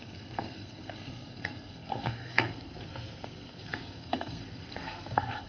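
Spatula stirring fried chicken strips through thick, sticky sauce in a pan, with irregular knocks and scrapes against the pan over a low sizzle. The loudest knock comes near the end.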